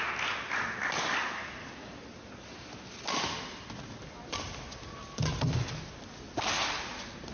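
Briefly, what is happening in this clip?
Badminton rally.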